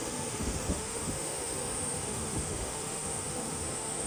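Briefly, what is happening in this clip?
Steady rushing of a broad waterfall, Chinda Falls on the Ōno River, together with the river running over the rocks below it.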